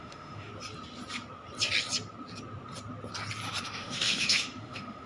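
Metal spoon stirring dry flour and chilli powder in a steel bowl, scraping against the bowl. There are a few scratchy strokes, the loudest about two seconds in and again around four seconds in.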